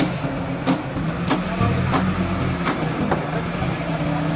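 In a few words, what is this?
hammer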